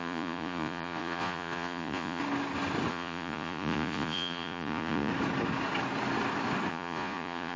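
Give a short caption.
Heavy lorry's diesel engine running, with a few short hisses of released air and several sharp knocks.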